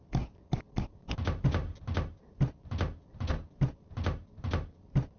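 Foley for acorns being shot from a gun: about a dozen sharp thunks in uneven quick succession, each with a short low thud. They stop shortly before the end.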